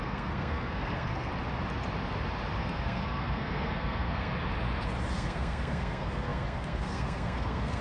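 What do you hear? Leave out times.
Steady low rumble of city traffic.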